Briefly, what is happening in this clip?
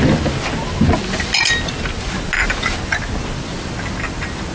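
Glass tea cups clinking on saucers and a serving tray as tea is handed out.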